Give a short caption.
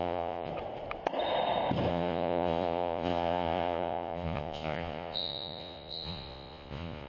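Racquetball play: sharp cracks of the ball striking racquet, walls and floor, echoing in the enclosed court.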